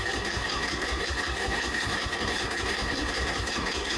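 Small single-cylinder engine of a 2007 Redcat 90cc ATV, just started, running with a steady, even pulsing beat.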